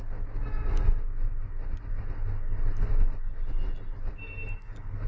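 Steady low rumbling background noise with scattered faint clicks.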